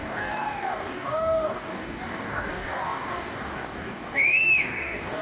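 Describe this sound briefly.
Spectators at a swim race shouting and cheering over a steady din of crowd noise and splashing water in an indoor pool.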